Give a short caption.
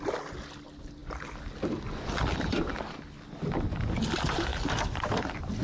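Water sloshing and splashing beside a small boat.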